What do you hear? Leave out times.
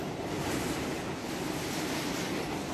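A garbage train of R42 subway cars approaching through the tunnel, its rumble growing steadily louder.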